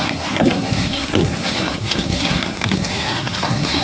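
Stand-up paddleboard paddle strokes in canal water: splashing and dripping from the blade, with two louder strokes about half a second and one and a half seconds in.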